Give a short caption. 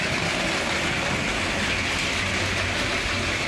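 Motorised LEGO City Cargo Train 60052 running along its plastic track.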